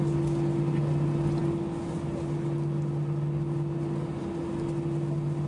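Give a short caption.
Cabin noise of a Boeing 737 taxiing on its idling twin CFM56 engines: a steady hum.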